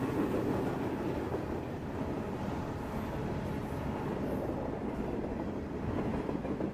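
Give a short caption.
Freight train cars rolling past close by: a steady rumble with wheels clicking over rail joints.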